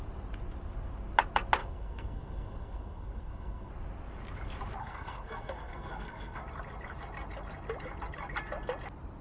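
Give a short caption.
Three quick sharp clicks.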